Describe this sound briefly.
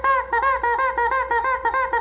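Rubber screaming-chicken toy squeezed over and over, letting out loud honking squawks.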